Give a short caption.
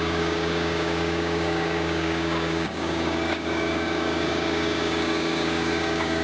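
John Deere 1025R compact tractor's three-cylinder diesel engine running steadily while it works dirt with the loader and a box blade. Its pitch and level shift abruptly a few times.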